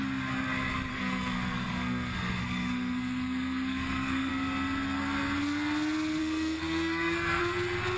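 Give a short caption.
Onboard sound of a Kawasaki ZX-10R's inline-four engine under hard riding on track, its pitch climbing steadily and dropping at a few points before climbing again, over steady wind noise.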